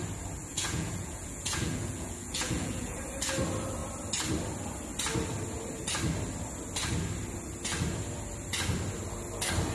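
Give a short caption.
Popcorn microwave-bag aluminium foil mounting machine running.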